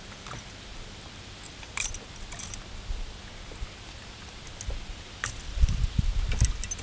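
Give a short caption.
Light metallic clinks and rattles of spinning tackle as a just-caught chub is handled.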